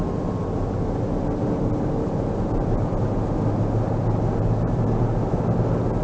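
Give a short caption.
Engine and tyre noise inside the cabin of a Škoda Superb II 3.6 V6 cruising along a road.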